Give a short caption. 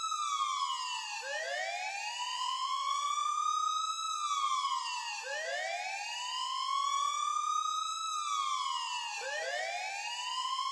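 Siren wailing in a steady cycle.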